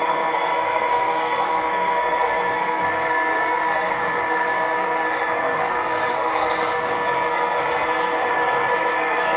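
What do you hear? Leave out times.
HO scale model train rolling along the track.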